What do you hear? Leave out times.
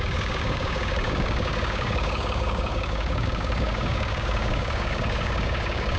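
1972 David Brown 885's 2.7-litre three-cylinder diesel engine running steadily as the tractor works across the field with a two-furrow mounted plough.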